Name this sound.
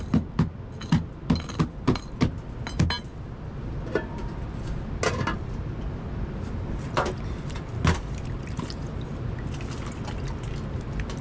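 knocks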